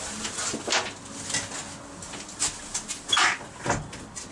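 A few scattered light clicks and knocks with a short rustle, from someone moving about and handling things.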